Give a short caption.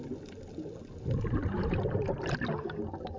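Scuba diver breathing through a regulator underwater.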